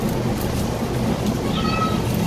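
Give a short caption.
Small brass plumbing fittings handled at a wall tap outlet.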